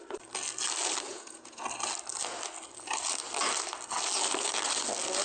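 Clear plastic wrap crinkling and crackling in irregular bursts as hands pull and crumple it off a cardboard box, louder in the second half.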